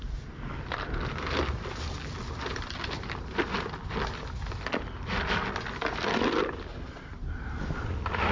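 Rustling hay and knocks from handling a plastic feed tub, with a longer rattling rush about five seconds in and again near the end, as treats are tipped out of the tub to the calves.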